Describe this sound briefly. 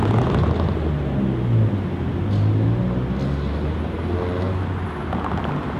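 Cars passing on a city street.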